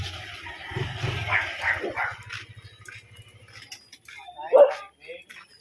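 A dog barking, with the loudest bark coming near the end.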